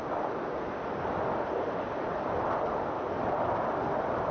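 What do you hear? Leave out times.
Steady rushing noise of strong wind buffeting a doorbell camera's microphone.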